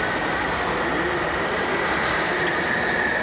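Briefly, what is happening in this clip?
Steady mechanical running of radio-controlled model construction machines.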